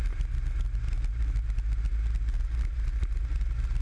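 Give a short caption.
PGO 500i off-road buggy's engine running under way on a dirt trail, a steady low drone with slight changes in revs, heard from the driver's seat.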